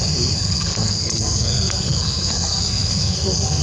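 Steady high-pitched drone of insects, crickets or cicadas, in two close bands, over a low rumble.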